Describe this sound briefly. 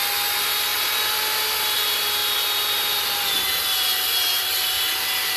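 Red cordless drill running at a steady high speed, boring through a tough rubber strip into the original bolt hole of a steel tractor wheel rim.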